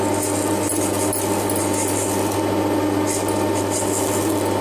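Fennel seeds sprinkled by hand onto rice flour in a pan, making a few soft ticks over a steady faint background hum.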